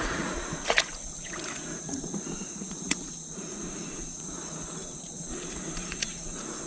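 Steady high-pitched drone of insects, with a few sharp clicks, about a half, two and a half and five and a half seconds in, as pliers work an artificial lure out of a fish's mouth.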